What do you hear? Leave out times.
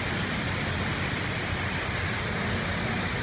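Steady rushing of floodwater, an even unbroken roar with no distinct events.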